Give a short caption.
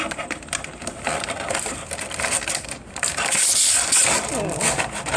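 Clear plastic toy packaging being handled and bent, crinkling and crackling irregularly.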